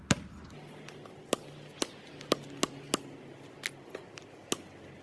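Basketball knocking against the hoop and bouncing on the court: about ten sharp knocks at uneven spacing, the loudest near the start.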